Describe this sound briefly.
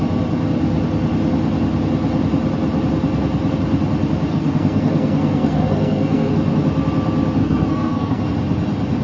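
Beko WTK104121W front-loading washing machine on its intermediate spin: the motor and drum run with a steady drone.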